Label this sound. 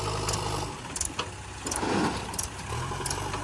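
backhoe loader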